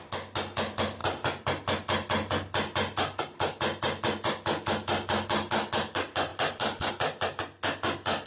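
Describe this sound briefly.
Steel bench chisel cutting a recess into a pine board.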